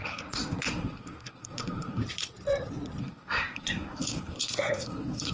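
Peanuts in the shell being picked from a plate and cracked open by hand: two sharp cracks under half a second in, then lighter cracks and shell rustles.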